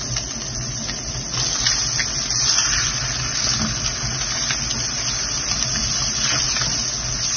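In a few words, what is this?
frying fish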